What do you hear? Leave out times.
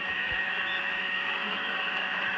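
PureClean robot vacuum running.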